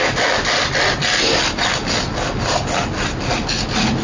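A knife sawing back and forth through a baked wholemeal loaf, in quick scraping strokes about three a second. The strokes ease off about halfway through and pick up again near the end.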